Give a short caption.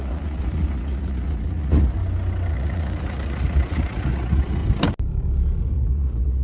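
Volkswagen Passat 1.9 TDI four-cylinder diesel running at a steady rumble just after its turbo was replaced.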